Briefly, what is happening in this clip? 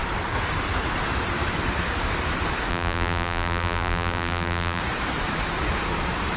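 Steady rushing of creek water tumbling over a rocky riffle, an even noise with no distinct events.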